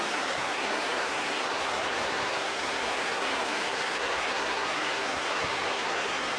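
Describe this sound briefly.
Running water of a stream, a steady rush with a deep rumble underneath.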